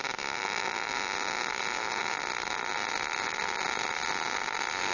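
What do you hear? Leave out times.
MIG welding arc on steel plate.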